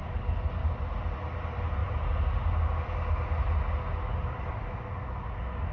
bridge over Frankenschnellweg, Nürnberg/Muggenhof
Nuremberg, Germany